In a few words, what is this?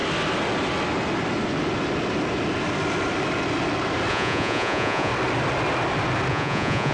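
jet engine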